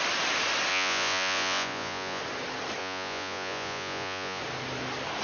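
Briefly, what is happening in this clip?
Steady rushing outdoor noise, like running water or wind.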